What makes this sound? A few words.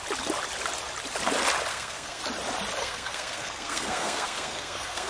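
water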